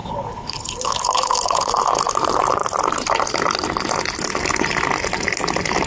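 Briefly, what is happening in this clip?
Moroccan mint tea poured from a silver teapot, held high, into a glass.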